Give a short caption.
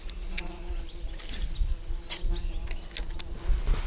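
Wind buffeting the microphone with a low rumble, broken by a few sharp clicks.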